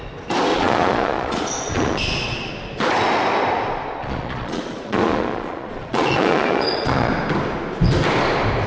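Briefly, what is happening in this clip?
Squash rally.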